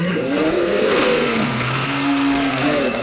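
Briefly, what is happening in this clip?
Several men shouting and whooping in excitement as a Jenga Quake tower collapses, with a clatter of blocks falling onto the wooden table.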